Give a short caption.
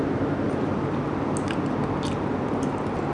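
A person chewing crunchy dry snacks, with faint, irregular crunches over a steady low hum.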